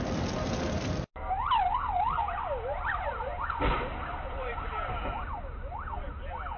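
An ambulance siren wails, its pitch sweeping quickly up and down, in thin, muffled dashcam audio, after the intro's low rumble cuts off abruptly under one and a half seconds in. A brief low steady tone sounds near the end.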